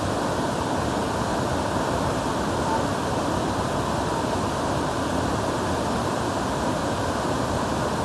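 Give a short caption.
Large tiered waterfall cascading over rock ledges: a steady rush of falling water.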